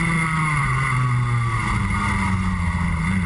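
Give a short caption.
Junior Rotax 125 cc two-stroke kart engine at racing speed, its pitch climbing along the straights and dropping off as it slows into corners, again and again.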